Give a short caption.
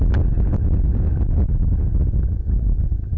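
Wind buffeting the microphone of an action camera mounted on a moving electric scooter, with loud road rumble.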